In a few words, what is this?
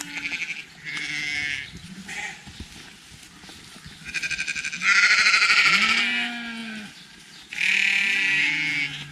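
goat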